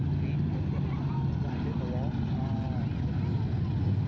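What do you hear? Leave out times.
Several pure stock dirt-track race cars running their engines on the track, a loud, steady, low engine drone that does not let up.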